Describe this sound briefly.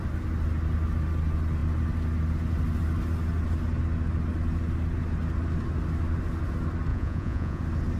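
Inside the cabin of a Suzuki FX, whose small three-cylinder engine drones steadily at high cruising speed under road and wind noise.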